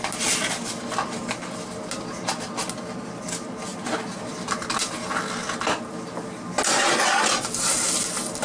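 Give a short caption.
Kitchen handling noise from a stainless steel saucepan on an electric coil burner.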